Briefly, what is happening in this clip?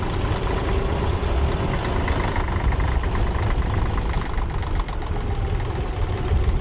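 Bukh Juno tractor's diesel engine running steadily under load while pulling a mounted plough.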